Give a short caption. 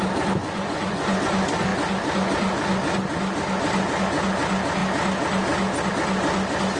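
A fishing boat's engine running steadily and loudly, with a fast, even throb.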